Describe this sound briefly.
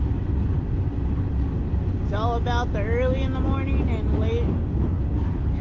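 Steady rumble and rattle of a moving freight train, heard from on board an open intermodal well car, with wind noise over it.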